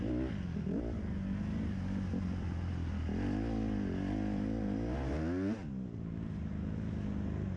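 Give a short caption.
Dirt bike engine heard from on board while riding, revving up and down over and over as the throttle is worked.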